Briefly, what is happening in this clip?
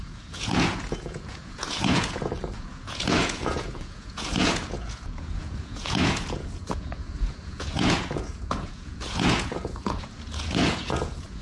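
Youth baseball bat hitting balls in quick succession during batting practice.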